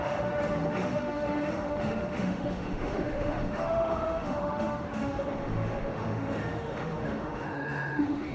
Tallinn, Estonia - EU Capital Of Culture 2011